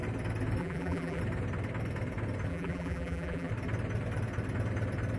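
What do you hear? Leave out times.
Mahindra 475 DI tractor's four-cylinder diesel engine running steadily at low revs.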